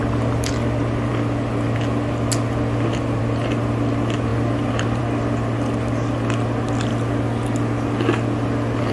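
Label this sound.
spoon and bowl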